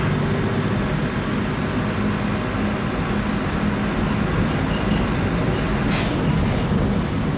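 City bus engine running as the bus drives, heard from inside the passenger cabin as a steady drone; a short hiss about five and a half seconds in.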